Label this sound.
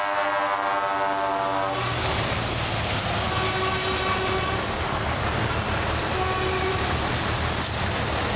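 truck horn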